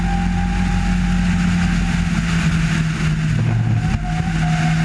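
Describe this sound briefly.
Race car engine at high revs heard from the open cockpit, its pitch climbing slowly several times and dropping as the car slows for corners, over a steady rushing noise.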